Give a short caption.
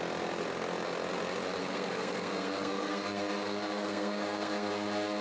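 The small piston engines of a twin-engined radio-controlled model airplane running on the ground.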